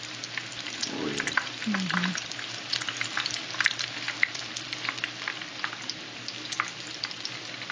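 Cassava mince balls shallow-frying in sunflower oil in a nonstick pan: a steady sizzle dotted with many small crackles and pops.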